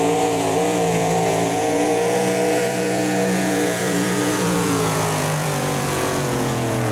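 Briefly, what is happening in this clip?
Super stock two-wheel-drive pulling truck's engine running at high revs under full load while dragging a pulling sled, its pitch wavering slightly.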